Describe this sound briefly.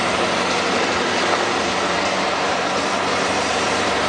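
Scania R560's straight-piped V8 diesel running steadily as the truck drives along, heard from inside the cab with tyre and road noise.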